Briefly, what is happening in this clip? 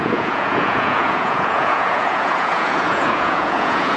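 Jet airliner engines at take-off power, a loud steady noise that swells and eases as the aircraft rolls and climbs away.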